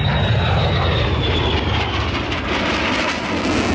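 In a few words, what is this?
jet engine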